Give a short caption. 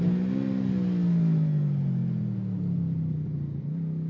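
Honda VFR's V4 engine through a loud exhaust that is patched with scrap metal and jubilee clips.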